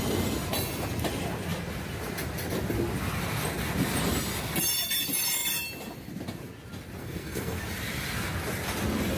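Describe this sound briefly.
Freight train's hopper and tank cars rolling past, wheels running steadily on the rails. Short high-pitched wheel squeals come a few times.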